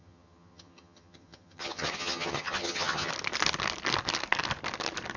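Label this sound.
plastic bag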